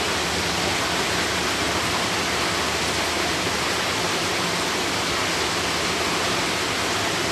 sound of one from many tubes to which is creek converted on its way down